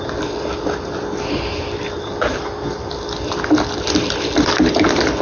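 Wire whisk stirring thick pancake batter in a plastic bowl: faint wet stirring with a few soft clicks of the whisk against the bowl, more of them in the second half.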